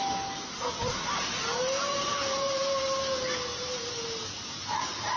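A faint, drawn-out wailing cry: one long note that rises as it begins about two seconds in, holds, and fades out past four seconds, followed by a few short faint cries near the end. It is the sound presented as the alleged wail of La Llorona.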